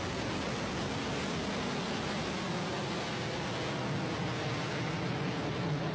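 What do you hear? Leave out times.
Blue Origin New Shepard rocket's BE-3 engine firing through ignition, liftoff and climb.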